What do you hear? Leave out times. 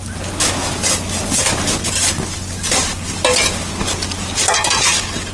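Shovels digging and scraping into loose dirt, a run of irregular gritty scrapes and scoops.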